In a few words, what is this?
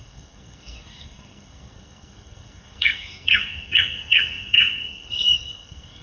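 bird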